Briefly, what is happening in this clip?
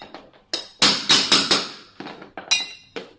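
Hammer striking a steel pull bar hooked over the last row of SPC vinyl planks against the wall, tapping the click-lock joint shut. Sharp taps come in quick bursts of several strikes, some with a metallic ring.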